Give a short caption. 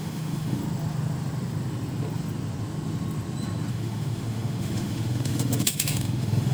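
Steady low hum of an engine running at idle.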